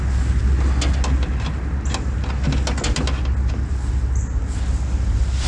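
A low steady rumble with scattered light clicks from handling a spinning rod and reel, then a short rush of handling noise near the end as the rod is swept up to set the hook on a bite.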